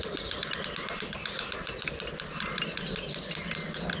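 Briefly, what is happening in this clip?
The clutch of a fixed-spool reel ticking in a steady run of clicks as a hooked barbel pulls line off.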